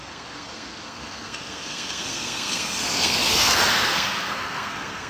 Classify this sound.
Sound effects > Vehicles